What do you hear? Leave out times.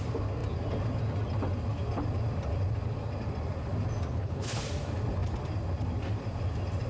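A vehicle running with a steady low rumble.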